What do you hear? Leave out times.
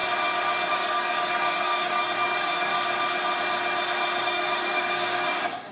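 Drive motors of a Trespa-and-aluminium five-axis CNC machine moving its axes at steady speed: a constant whine of several pitches held together.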